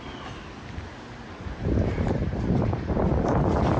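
Wind buffeting the phone's microphone: quiet at first, then gusting loudly from about two seconds in.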